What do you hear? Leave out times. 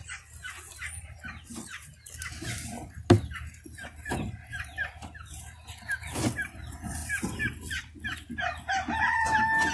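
Chickens clucking.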